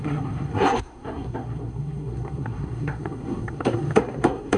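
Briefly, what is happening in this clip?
Hammer striking a hand-held punch set against red-hot iron.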